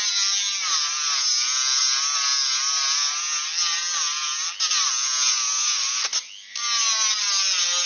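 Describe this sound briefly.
Handheld rotary tool spinning a polishing wheel against a metal pump casting: a high, wavering whine that shifts in pitch as the wheel bears on the metal.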